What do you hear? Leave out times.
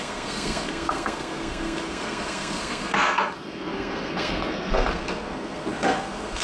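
Ceramic plates, bowls and utensils knocking and clinking on a kitchen counter as food is plated: a handful of separate sharp clinks.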